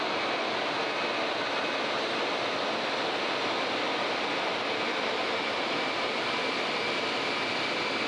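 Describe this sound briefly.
Airbus A220's Pratt & Whitney PW1500G geared turbofan engines at taxi power.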